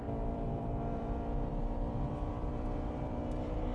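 A Honda Integra Type R DC2's 1.8-litre VTEC four-cylinder engine, heard from inside the cabin, running hard at a steady pitch as the car laps the circuit.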